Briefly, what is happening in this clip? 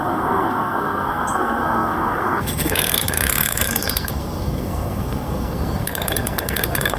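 Fishing reel ticking in two runs of rapid clicks.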